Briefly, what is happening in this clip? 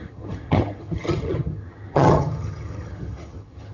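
Handling noise as model display pieces are moved and set down on a wooden tabletop: a run of knocks and thumps.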